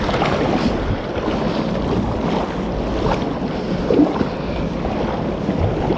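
Wind buffeting the microphone, with water moving around a kayak out on the river.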